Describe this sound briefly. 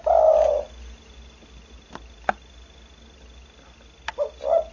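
Spotted dove (derkuku) cooing.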